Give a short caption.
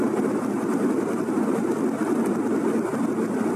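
Steady cabin noise of a Bombardier CRJ1000 regional jet in cruise: an even, low rush of engine and airflow noise with a faint steady hum under it.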